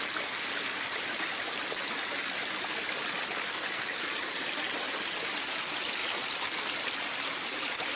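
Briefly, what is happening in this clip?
Small stream running and splashing down a low rocky cascade: a steady, even sound of falling and trickling water.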